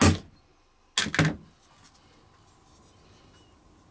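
A hammer striking a leather hole punch, driving it through folded layers of leather into a wooden board: two quick blows, then two more about a second in.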